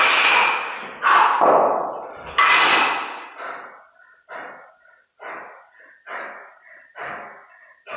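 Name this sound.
breathing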